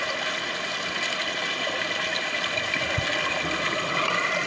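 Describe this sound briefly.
Scuba regulator exhaust bubbling underwater.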